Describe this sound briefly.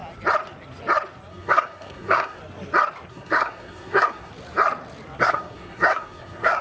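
A protection dog barking steadily at a helper hidden in a blind: the hold-and-bark phase of a protection routine.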